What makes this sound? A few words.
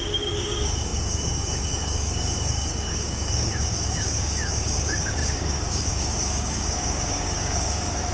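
motorcycle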